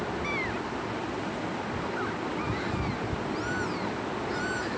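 Two-week-old kittens' faint, high mews: about four short, arching cries about a second apart, over a steady background hiss.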